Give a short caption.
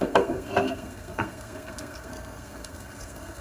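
Breaded baby corn deep-frying in hot oil, a steady sizzle.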